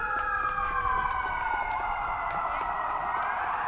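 Emergency vehicle siren wailing, its pitch sliding slowly down over about two seconds and then climbing again.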